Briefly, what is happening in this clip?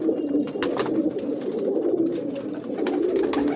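A loft full of domestic pigeons cooing, a continuous overlapping low warbling chorus that never lets up.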